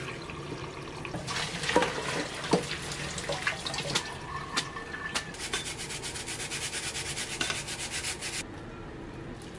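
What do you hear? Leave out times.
Kitchen tap water running into a sink while a bowl is rinsed by hand, with a few knocks of crockery.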